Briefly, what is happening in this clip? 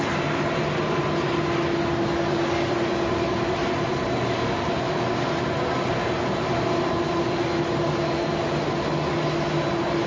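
Snack food production line machinery running: a steady mechanical hum with several held tones over a constant noise, unchanging throughout.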